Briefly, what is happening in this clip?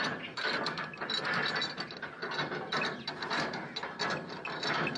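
Irregular metallic rattling and knocking from a pickup truck's steel-barred livestock cage and tailgate with cattle standing inside.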